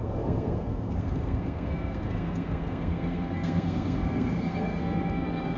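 Steady low rumble of a car driving, heard from inside the cabin, with a faint sustained hum of steady tones over it.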